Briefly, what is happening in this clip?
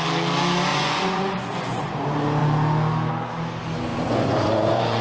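Rally car engines revving hard and passing close by, the pitch climbing and dropping again and again as the cars accelerate through the gears and lift off.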